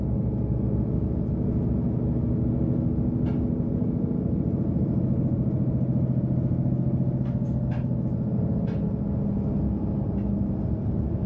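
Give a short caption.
Mercedes-Benz O530 Citaro bus's diesel engine idling steadily while the bus stands at a stop, heard from inside the bus, with a few faint clicks.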